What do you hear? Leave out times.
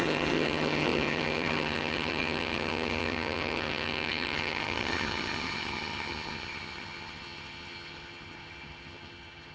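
LHB passenger coaches of an express train rolling slowly past, their wheels clicking regularly over rail joints.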